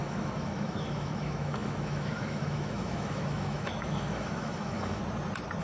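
Steady low mechanical hum with a few faint clicks, and one sharp click about five and a half seconds in.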